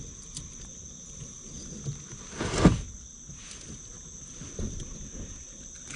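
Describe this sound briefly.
Scattered clicks, rattles and knocks of a just-landed largemouth bass and tackle being handled in a kayak.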